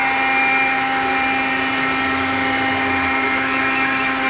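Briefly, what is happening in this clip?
iRobot Scooba floor-washing robot running as it scrubs wet tile, a steady whine of its brush and wet-vacuum motors made of several steady tones over a hiss.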